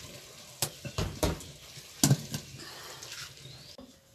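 A handful of short, sharp clinks and knocks of aluminium cooking pots, lids and a metal serving spoon being handled, spaced irregularly over about two seconds, then quiet.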